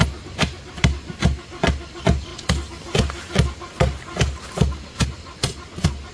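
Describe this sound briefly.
Long wooden pole ramming soil around the base of a newly set wooden fence post, tamping it firm.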